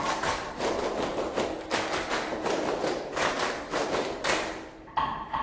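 A group of children clapping in quick, even unison. About four and a half seconds in, a steadier knocking beat with a ringing tone takes over, about three strikes a second.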